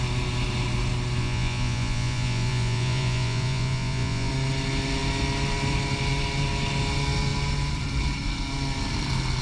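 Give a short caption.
Racing kart engine heard from onboard, its revs climbing as it accelerates and falling back as it slows for corners, several times over.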